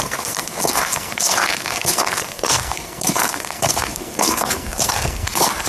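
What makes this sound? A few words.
footsteps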